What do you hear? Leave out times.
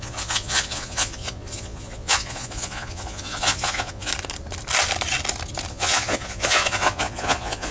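Foil wrapper of a Panini Chronicles basketball card pack being torn open and pulled apart by hand.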